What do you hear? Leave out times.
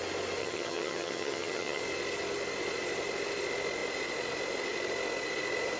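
Homemade belt sander, driven by a mounted Ingco corded electric drill, running steadily with a high motor whine over an even hiss, while a wooden stick is held against the moving sanding belt.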